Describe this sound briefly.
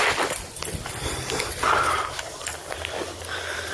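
Footsteps on a concrete patio, a scatter of soft irregular steps, with faint indistinct voices in the background.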